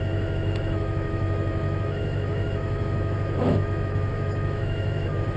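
Tractor engine running steadily under load inside the cab while pushing a snow plough, with whining tones that come and go over the low rumble. A short rushing noise swells and fades about three and a half seconds in.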